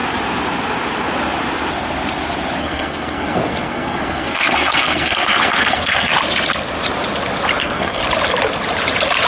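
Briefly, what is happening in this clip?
A hooked catfish splashing and thrashing in shallow river water as it is hauled to the bank on a line.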